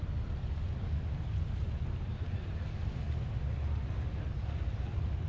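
Steady low rumble of wind on the microphone, mixed with the engine of a ferry boat approaching the pier.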